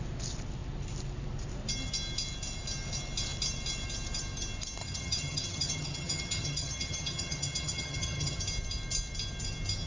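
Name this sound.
train horn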